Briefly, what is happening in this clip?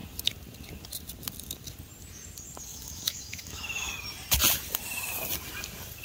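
Small wood campfire crackling softly.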